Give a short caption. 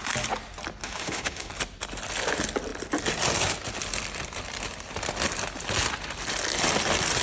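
Clear plastic bag crinkling and rustling as a cardboard box is handled and taken out of it.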